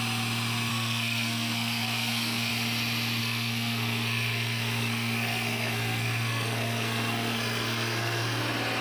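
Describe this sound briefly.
Diesel engine of a Tata Hitachi 200LC hydraulic excavator idling steadily.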